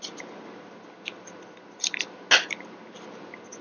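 Plastic Engino construction pieces snapped together by hand: a string of sharp clicks, the loudest about two and a half seconds in.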